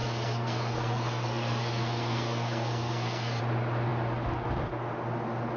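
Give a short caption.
Spray gun spraying water-based paint.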